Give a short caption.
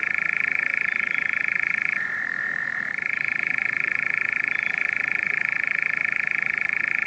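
European nightjar churring.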